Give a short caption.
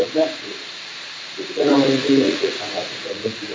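A man speaking into a lectern microphone in a small room, in phrases with short pauses.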